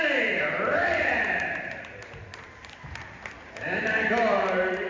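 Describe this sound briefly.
A public-address announcer's amplified voice echoing through a gymnasium, calling out in long, drawn-out swooping phrases with short pauses between them.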